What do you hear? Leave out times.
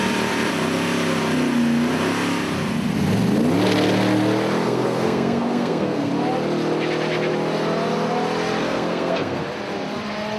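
Drag-racing cars' engines at full throttle, their pitch repeatedly climbing and falling through gear changes.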